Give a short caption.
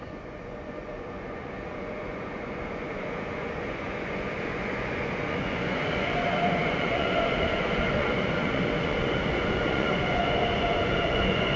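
NS Sprinter Nieuwe Generatie (SNG) electric train arriving.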